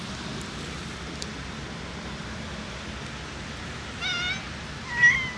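Domestic cat meowing twice in quick succession about four and a half seconds in, the second meow louder. A steady low background noise runs underneath.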